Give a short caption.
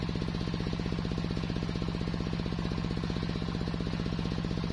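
Engine-driven circular saw of a small log sawmill.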